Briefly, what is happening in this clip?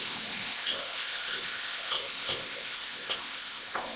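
Vegetables frying in a wok with a metal ladle clinking and scraping against the pan as they are stirred.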